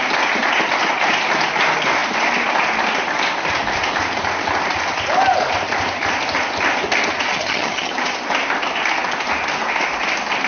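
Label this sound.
applause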